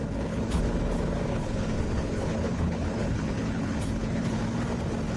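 Sherp amphibious all-terrain vehicle's diesel engine running steadily as it drives across the ice, an even drone with a constant hum.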